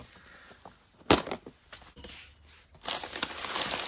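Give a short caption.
Granular succulent potting mix poured from a plastic bag into a plastic tub: a dense rattling hiss of grit, mixed with the bag crinkling.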